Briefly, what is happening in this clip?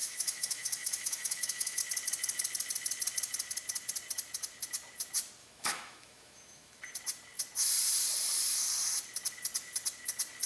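Small spool-valve model steam engine running on air blown into it by mouth: rapid, even exhaust puffs with a thin steady tone.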